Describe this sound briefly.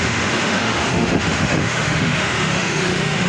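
Engine idling.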